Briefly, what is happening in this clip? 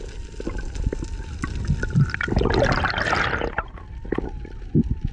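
Underwater water noise heard through a diving camera: gurgling and bubbling that swells in several irregular surges, with scattered small clicks and knocks.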